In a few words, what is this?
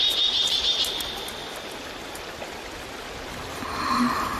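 bird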